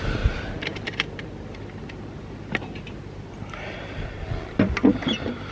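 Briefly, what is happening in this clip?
Handling noise from objects being moved: scattered clicks, knocks and scrapes.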